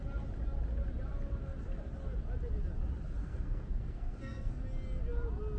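Busy city street ambience at a pedestrian crossing: a crowd's mixed chatter over a steady low traffic rumble, with a held tone that steps down in pitch twice.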